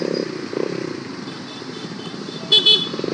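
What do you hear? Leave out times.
Honda RS150's single-cylinder engine under way on the road, its revs rising and falling with the throttle, with wind noise on the microphone.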